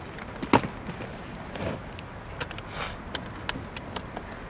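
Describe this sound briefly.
Handling noises.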